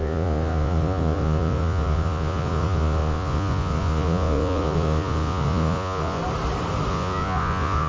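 Steady rush of water swirling around a bowl water slide and pouring down its central drain.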